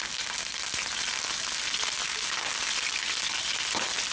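Broccolini spears sizzling and crackling in hot garlic-flavoured olive oil as they land in the frying pan, with frequent sharp pops of spatter where water on the freshly washed stalks meets the oil.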